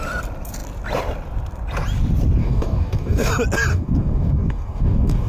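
An Arrma Granite RC monster truck's electric motor and tyres running, with a short burst at the start and a steady low rumble through the second half as it drives off across the ground.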